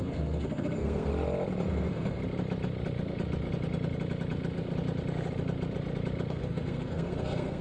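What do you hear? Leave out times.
Yamaha SS motorcycle engine running steadily while being ridden, with continuous road and wind noise.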